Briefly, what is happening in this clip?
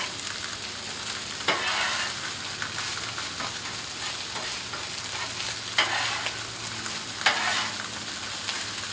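Fried rice and scrambled egg sizzling on a hot Blackstone flat-top griddle while a metal spatula scrapes and taps against the steel plate, turning the rice.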